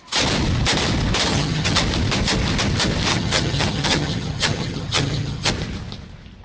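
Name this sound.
anti-aircraft gun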